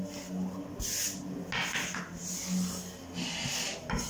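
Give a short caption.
A long, thin wooden rolling pin (oklava) being rolled back and forth over unleavened dough on a floured counter, making irregular rubbing, swishing strokes as the dough is thinned out by hand.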